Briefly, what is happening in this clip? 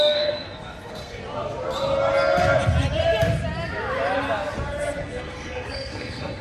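Indoor volleyball rally: the ball being struck and bouncing on the hardwood gym floor, with players and spectators shouting in the echoing hall. Several short, shrill high tones cut through at intervals.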